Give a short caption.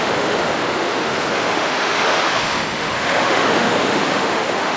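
Small surf washing up and back over a sandy beach: a steady hiss of water that swells several times as waves run in over the sand.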